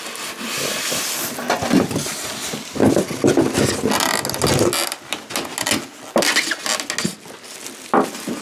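Unboxing a toaster oven: its plastic wrap rustles and its styrofoam end caps scrape against the cardboard box as it is lifted out. Rustling comes first, then a run of knocks and clunks in the middle and one sharp knock near the end.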